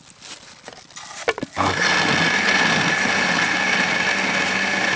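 Electric countertop blender, jar lid knocked into place a couple of times, then the motor switched on about two seconds in and running steadily at full speed, churning a milky liquid in the glass jar.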